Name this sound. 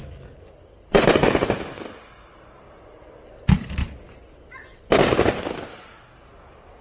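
firework cake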